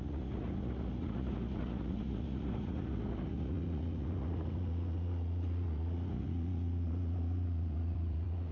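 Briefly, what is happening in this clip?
Side-by-side UTV engine running continuously as it drives a trail, its note rising and falling with the throttle over steady rushing noise of the ride.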